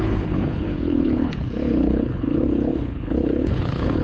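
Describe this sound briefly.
A 2018 KTM EXC 250 F's single-cylinder four-stroke engine running hard off-road, its revs rising and falling again and again as the throttle opens and closes. A few sharp knocks from the bike come through along the way.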